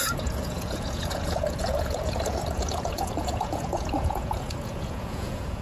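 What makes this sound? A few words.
pouring water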